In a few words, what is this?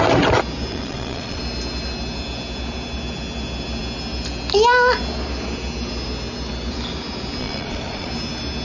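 washing machine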